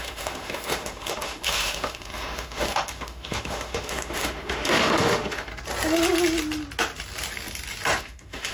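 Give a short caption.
A cardboard doll box and its clear plastic tray being handled and opened: rustling, crinkling and sharp clicks of card and plastic.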